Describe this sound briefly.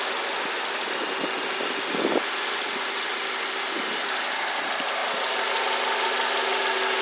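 Honda 2.4-litre i-VTEC dual-overhead-cam four-cylinder engine idling steadily.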